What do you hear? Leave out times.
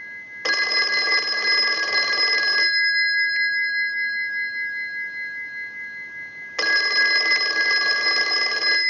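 Automatic Electric AE40 rotary telephone's bell ringer ringing on a test ring cycle.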